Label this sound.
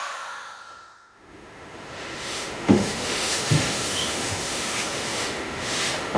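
heat gun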